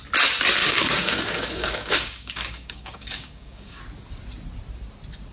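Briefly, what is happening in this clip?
Clear plastic hummus tub being opened by hand: light clicks of the plastic lid.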